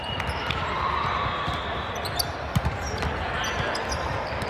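Busy volleyball gym ambience: scattered sharp thuds of balls being hit and bounced, over a background of distant voices in the hall.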